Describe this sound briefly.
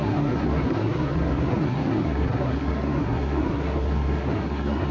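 2006 Bard wall-hung heat pump running in cooling mode, its compressor and condenser fan giving a steady, loud hum.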